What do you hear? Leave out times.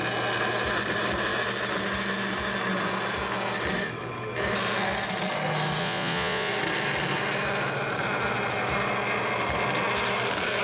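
Vertical bandsaw running with a steady motor hum, its blade rasping through aluminum plate. The cut pauses briefly a few times.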